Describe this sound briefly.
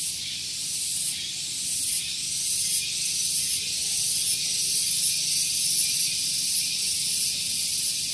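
Cicadas buzzing in the tree canopy, a dense high-pitched drone.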